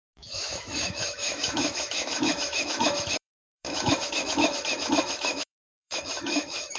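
Rhythmic scraping and squeaking, about two strokes a second, from hand work on an LD 25 HP diesel engine. It cuts off abruptly three times for a moment.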